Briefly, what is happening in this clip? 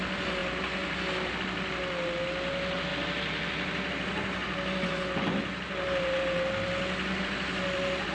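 Volvo EW130 wheeled excavator's diesel engine running steadily while the machine digs and loads.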